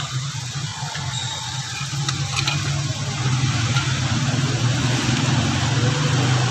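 Steady low mechanical hum that grows a little louder about halfway through, with a couple of faint metal clinks as a coil-spring strut and spring compressor are handled.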